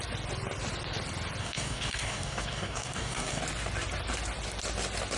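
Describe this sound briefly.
Knife blade scraping and scoring the crisp, charred skin of a roasted whole crocodile, with a few sharp clicks as the blade catches on the hard scales, over a low steady rumble.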